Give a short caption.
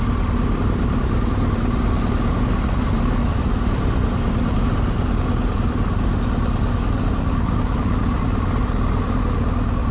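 BMW motorcycle engine running at steady road speed with wind rush on the microphone.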